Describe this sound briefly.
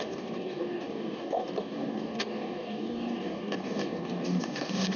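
Scattered small metallic clicks and clinks of hand-work on the oil drain plug and its gasket.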